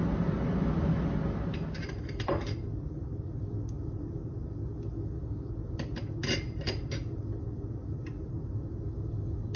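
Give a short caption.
Kitchenware clinking.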